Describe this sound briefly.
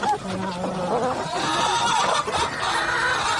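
A flock of chickens clucking, many short calls overlapping at once.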